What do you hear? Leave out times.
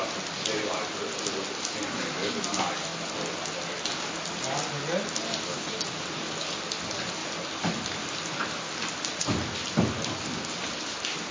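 Steady rain falling.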